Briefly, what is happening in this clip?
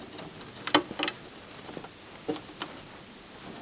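Scattered light clicks and taps of fingers and a metal pointed tool on a plastic flat-ribbon-cable connector and circuit board while the cable is worked into the connector.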